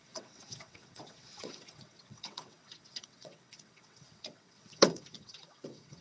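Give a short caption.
Scattered knocks and clunks on a small aluminum fishing boat.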